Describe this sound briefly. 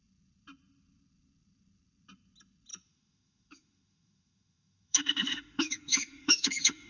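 Peregrine falcon calling at the nest box.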